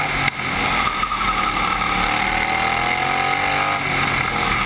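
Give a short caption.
Racing lawnmower engine under full race load, heard from on board.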